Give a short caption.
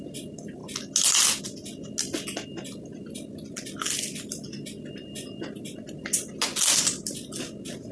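Someone biting and chewing crispy zaatar manoushe flatbread.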